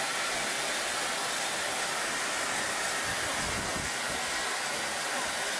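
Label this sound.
steam locomotive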